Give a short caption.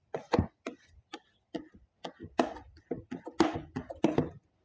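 Rubber squeegee working protection film down over a wet wooden workbench top.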